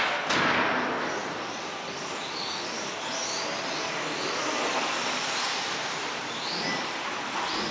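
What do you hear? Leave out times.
Electric 1/12-scale RC on-road cars running around a carpet track, their motors whining in short rising and falling glides over a steady hall noise.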